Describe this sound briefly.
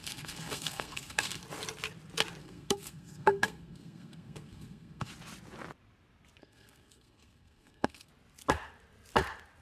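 Batoning firewood.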